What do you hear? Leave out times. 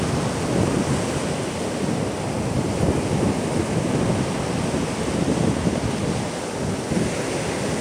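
Baltic Sea storm surf: waves breaking and washing up the beach in a continuous, surging rush, with wind buffeting the microphone.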